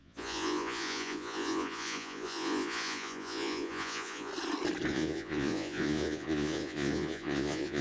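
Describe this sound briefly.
Soft handling clicks.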